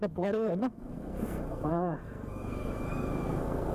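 Motorcycle running steadily under the rider, a low engine rumble mixed with road and wind noise from a bike-mounted camera.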